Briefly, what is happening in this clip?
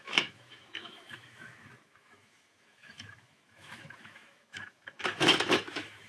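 Plastic Lego Duplo toy trucks handled and moved on a tabletop: clicks and clattering in several short bursts, with faint handling noise in between.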